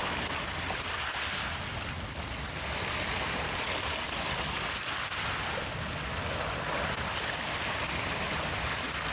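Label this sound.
lake waves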